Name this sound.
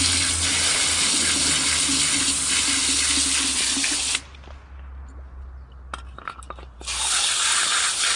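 hose spray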